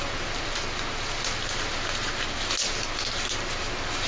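Thin disposable gloves being pulled on and worked over the fingers: scattered small rustles and crackles with a sharper snap about three seconds in, over a steady low background hum.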